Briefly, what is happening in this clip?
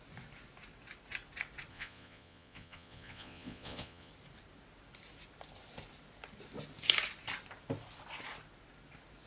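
Brush spreading white glue on paper in runs of quick scratchy strokes, with paper handled between them.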